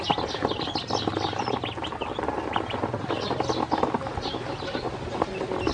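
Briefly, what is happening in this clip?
A group of ducklings peeping constantly in short, high chirps, with many small clicks from them moving and pecking in a plastic tub.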